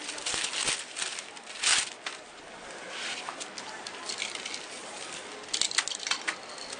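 Magazine paper crinkling and rustling as it is handled, in short irregular bursts, with a cluster of crackles about five and a half seconds in.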